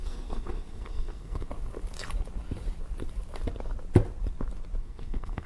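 Close-miked eating sounds: a mouthful of soft green cream cake being chewed, with irregular small wet clicks and smacks and one louder smack about four seconds in.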